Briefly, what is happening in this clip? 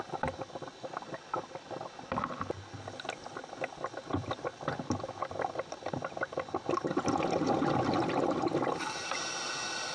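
Scuba diver breathing underwater through a regulator: hissing inhalations alternate with rushes of exhaled bubbles, in slow cycles, with dense clicking and crackling between breaths.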